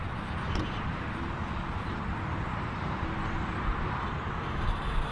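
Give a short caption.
Pickup truck towing a loaded enclosed cargo trailer as it pulls away: a steady rumble of engine and road noise.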